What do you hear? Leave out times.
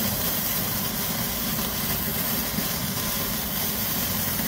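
A Weco Zauberlicht handheld Bengal flare burning green, with a steady fizzing hiss.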